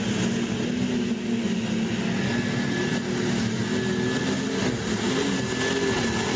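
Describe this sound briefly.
Turbocharged engine of a limited light super pulling tractor running hard under full load as it drags a weight-transfer sled. The note holds high and steady, wavering slightly in pitch.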